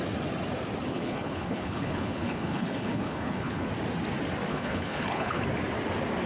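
Shallow stream water running steadily over stones, with a few light splashes near the end as the fish is released into the water.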